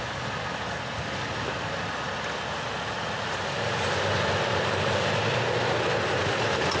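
Modified Toyota 4Runner crawling slowly over rocks in four-low, its engine under light throttle with a steady mechanical and tyre noise. The noise gets louder about halfway through, and a few sharp clicks or knocks come near the end.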